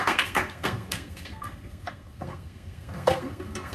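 Small audience applauding, dense at first and dying away about a second in, leaving a few scattered claps and taps.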